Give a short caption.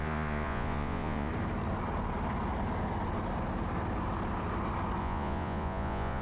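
Inside the cabin of a 1957 Buick Estate Wagon Caballero cruising at freeway speed, its V8 and automatic transmission running steadily under tyre and road noise.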